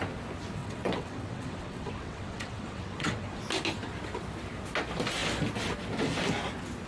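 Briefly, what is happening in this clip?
Scattered clicks, taps and light knocks at irregular intervals as the wire connectors and circuit board of a CRT television's chassis are unplugged and handled.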